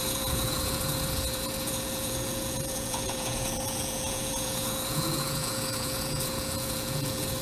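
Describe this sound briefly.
Steady electrical hum with a constant mid-pitched tone and a faint high whine: room tone with no distinct event.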